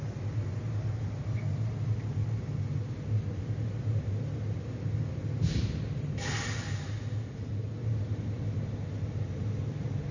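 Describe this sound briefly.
Fiber laser cutting machine at work on 15 mm mild steel: a steady low hum from the machine.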